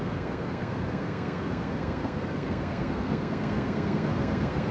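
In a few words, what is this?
river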